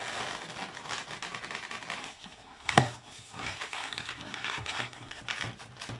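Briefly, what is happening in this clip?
Inflated latex modelling balloon squeaking and rubbing under the hands as it is squeezed and twisted into a heart shape.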